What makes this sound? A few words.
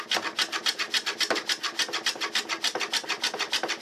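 hand plane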